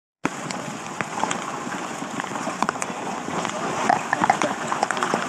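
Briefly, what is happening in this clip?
Steady rain.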